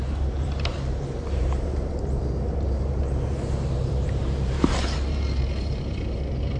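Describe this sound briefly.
A steady low rumble, with a few sharp clicks and knocks from fishing gear being handled.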